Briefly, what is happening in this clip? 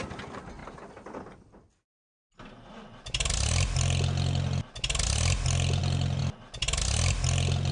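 A tractor engine runs steadily.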